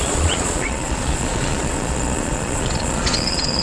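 Forest ambience: a steady, high insect drone, with a few faint bird chirps and a brief higher tone near the end.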